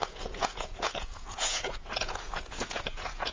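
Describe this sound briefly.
Close-miked chewing of a Peking duck pancake roll with scallion and cucumber: wet mouth sounds full of quick, crisp crunches and clicks.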